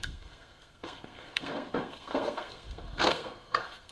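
Handling noises from a silicone intake hose coupler being worked by hand: scattered rustles and a few light knocks.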